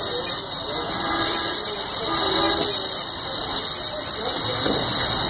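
Loud, steady hiss from the machinery of a heated hydraulic door press, swelling and dipping in level every second or so.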